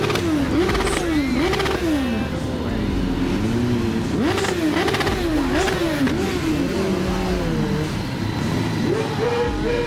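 Motorcycle engines revved over and over in quick throttle blips, the pitch rising and falling about twice a second, over the steady running of a group of bikes. Near the end one engine holds a higher note in short broken pieces.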